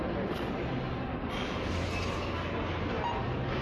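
Steady background noise of a supermarket: a low hum with a faint click or two, no clear single event.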